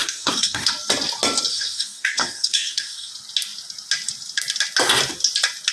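Whole spices (cinnamon bark, cloves and cardamom) sizzling in hot oil in a stainless steel wok as they are tempered. Irregular sharp crackles and pops over a high hiss.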